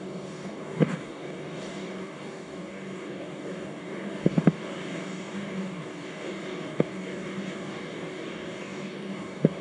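Steady distant motor drone, like an outboard motorboat running out on the lake. Over it come a few short sharp clicks and taps from hands handling the hook, line and bait.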